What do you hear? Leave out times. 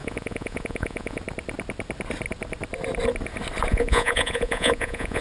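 Water sloshing and knocks against an older GoPro camera's underwater housing as it is lowered into the river.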